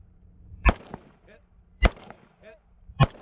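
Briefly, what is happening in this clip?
Gunfire in a timed 3-Gun stage: a shotgun fired in quick strings over a loud low rumble for the first two-thirds.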